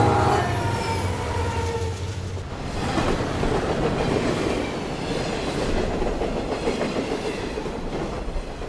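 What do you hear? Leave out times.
Train horn blowing as a train passes.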